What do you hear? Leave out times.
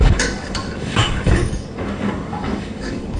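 Plastic spoon knocking and scraping against the inside of a non-stick pot of cooked biryani rice, a few separate knocks.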